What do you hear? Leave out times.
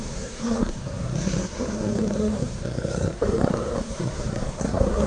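Devon Rex kitten purring steadily while suckling on a blanket.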